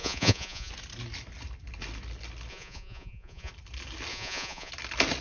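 Clear plastic parts bag crinkling as it is handled and opened. There is a sharp click about half a second in and another near the end.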